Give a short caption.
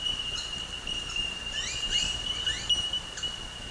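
Birds chirping.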